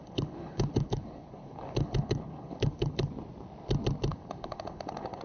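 Planet Eclipse Ego LV1 paintball marker firing in quick strings of two to four sharp shots. A faster run of fainter shots follows from about four and a half seconds in.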